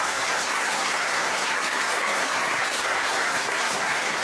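An audience applauding, steady sustained clapping from many hands.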